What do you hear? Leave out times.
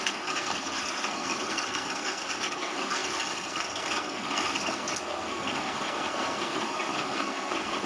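A 2-in-1 chaff cutter and cattle feed grinder running steadily while it grinds feed into fine powder. It makes a loud, even mechanical noise with a steady high whine and a light rattle.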